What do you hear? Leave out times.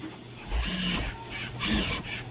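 Industrial lockstitch sewing machine stitching binding tape onto the edge of a woven plastic mat, running in many short, irregular bursts over a steady motor hum.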